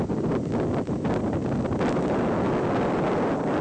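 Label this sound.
wind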